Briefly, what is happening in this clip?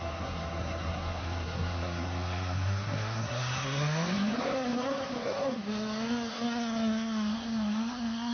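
Diesel pickup truck pulling a weight-transfer sled.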